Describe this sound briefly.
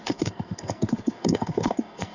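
Marker pen tapping and scraping on a small whiteboard as a diagram is drawn: a quick, irregular run of clicks and taps.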